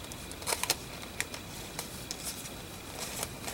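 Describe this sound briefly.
Paper rustling and crinkling as sheets of scrapbook paper are handled and sorted through, in short scattered bursts.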